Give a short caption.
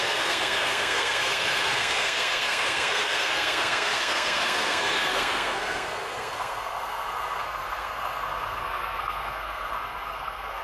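Passenger train passing at speed on an electrified main line, its coaches' wheels clattering over the track.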